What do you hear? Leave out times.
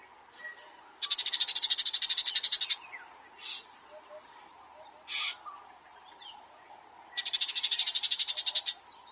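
Souza's shrike calling.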